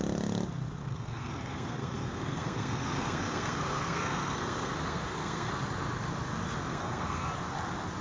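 A small motorcycle engine running close by, dropping away sharply about half a second in, then steady street traffic noise.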